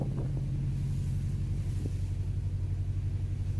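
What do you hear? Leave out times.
Fishing vessel's engine droning steadily while underway, with water rushing along the hull and wind on the microphone.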